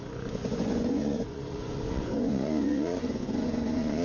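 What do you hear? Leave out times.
2015 KTM 250 XC two-stroke dirt bike engine heard from the rider's helmet, revving up and down repeatedly with throttle and gear changes on a twisty trail.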